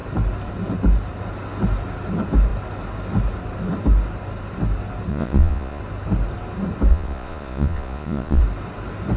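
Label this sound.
windshield wiper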